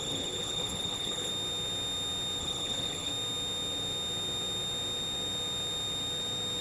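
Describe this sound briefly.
Steady high-pitched electrical whine with fainter tones stacked above it, from a Cessna 172's engine-driven alternator carried into the intercom audio, its pitch following engine speed.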